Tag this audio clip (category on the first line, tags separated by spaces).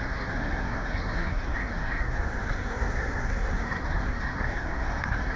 Soundscapes > Nature
phenological-recording raspberry-pi